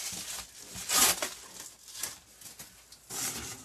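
Packing tape being ripped off a cardboard box and the cardboard flaps pulled open: several short rasping rips and scrapes, the loudest about a second in.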